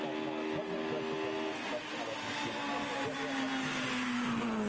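Peugeot 106 GTI racing car's 1.6-litre four-cylinder engine running hard up the hill. The engine note holds steady at first, then falls in pitch over the last couple of seconds.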